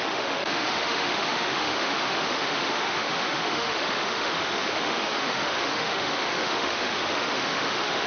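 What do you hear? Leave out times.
Steady, even rushing noise like running water.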